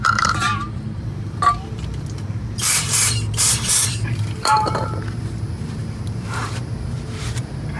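Aerosol brake cleaner sprayed from a can onto a brake rotor in four short hisses, about two and a half seconds in, to wash off paint overspray. A few sharp clicks and clinks come before and after, the last one ringing briefly.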